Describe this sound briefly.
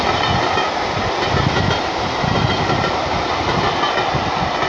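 Peppercorn A1 steam locomotive Tornado and its train passing at speed.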